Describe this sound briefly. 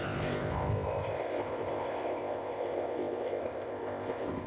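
A VIA Rail F40PH-2 diesel-electric locomotive, with its EMD 16-cylinder two-stroke engine, pulls a four-car passenger train past.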